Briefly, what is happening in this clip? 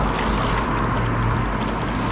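Steady wind on the microphone over small waves washing against a sea wall.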